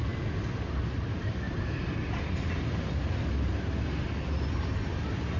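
Steady low rumble of distant city traffic on wet streets, mixed with wind noise.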